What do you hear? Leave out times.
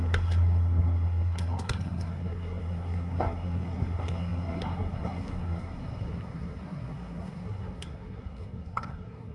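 A motor vehicle's engine running with a low steady hum that fades gradually, while a spoon and fork clink against a plate and bowl now and then.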